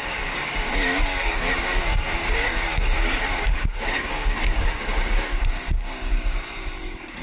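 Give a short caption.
Yamaha dirt bike engine revving up and down repeatedly as the bike is ridden along a trail, with wind rumbling on the microphone.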